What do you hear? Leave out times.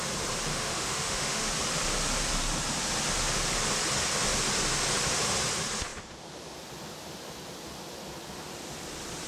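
Steady rush of flowing water, an even hiss without any pitch.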